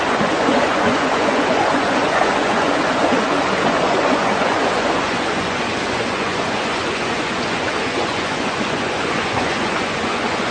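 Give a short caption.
Forest stream running.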